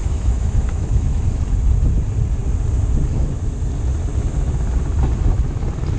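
Wind buffeting a handlebar-mounted action camera's microphone while cycling at speed, with steady low rumble from the bike rolling on asphalt.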